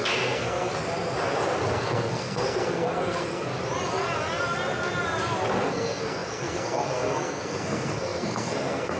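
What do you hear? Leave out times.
Several electric RC touring cars racing laps: high motor whines rise and fall as the cars speed up and brake, over voices in the hall. There are a few sharp knocks.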